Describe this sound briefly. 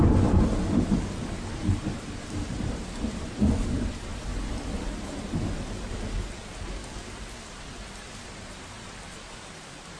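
Thunderstorm: steady rain with rolls of thunder.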